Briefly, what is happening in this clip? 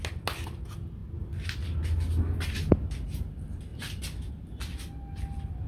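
Handling noise: scattered light clicks and rustles over a steady low rumble.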